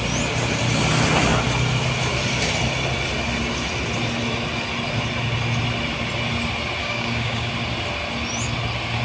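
CPTM Series 8000 electric multiple unit passing slowly at close range: a steady low hum over an even rolling noise, swelling briefly about half a second in.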